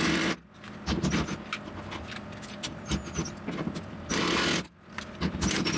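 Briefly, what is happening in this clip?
Power drill driving jack nuts into a sheet-metal frame to set them, running in short bursts.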